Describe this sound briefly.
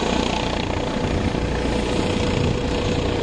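Eurocopter EC155B helicopter flying low, its main rotor and twin turboshaft engines running steadily.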